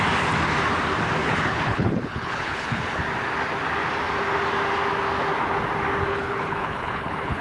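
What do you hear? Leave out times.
Steady rumble of a passing vehicle, fading gradually.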